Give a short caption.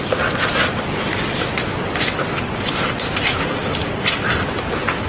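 A sheet of printer paper being folded by hand: irregular rustling and crackling, broken by short sharp clicks as the folds are pressed and creased flat.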